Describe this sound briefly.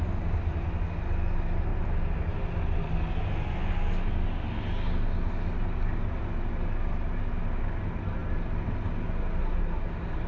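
Scania OmniLink bus's diesel engine and road noise heard from inside the passenger saloon on the move.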